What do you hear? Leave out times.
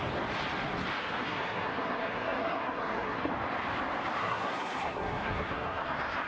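Steady rushing hiss of highway traffic, tyres running on a wet, slushy road.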